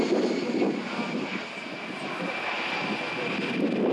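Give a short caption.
Jet noise of an A-10 Thunderbolt II's two TF34 turbofan engines as it flies past.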